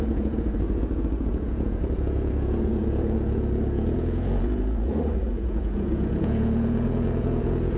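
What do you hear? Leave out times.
Sport motorcycle's inline-four engine running at low revs, starting abruptly.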